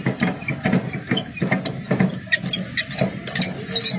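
Hand-cranked spiral potato cutter at work: its threaded screw rod turns and feeds a raw potato against a steel blade, giving a quick, irregular run of metallic clicks and scrapes as the blade slices the potato into a spiral.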